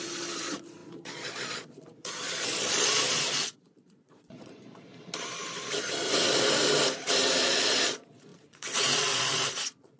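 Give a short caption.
Wood lathe spinning a walnut blank while a bit in the tailstock drill chuck bores its centre hole.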